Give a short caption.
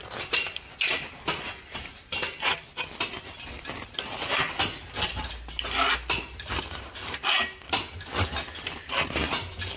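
Sheet-metal shrinker's jaws clamping a sheet-steel panel over and over: an irregular run of sharp metallic clacks, some close together, with the steel sheet rattling and rubbing as it is moved in the dies. Each stroke gathers the metal to curl the corner of the panel.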